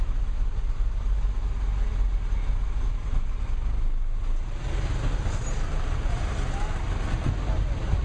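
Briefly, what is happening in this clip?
Busy city street traffic with a steady low rumble of engines from a bus and motorbikes close by. Voices come and go over it.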